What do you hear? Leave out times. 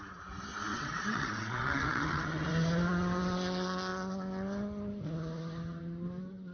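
Rally car passing at speed.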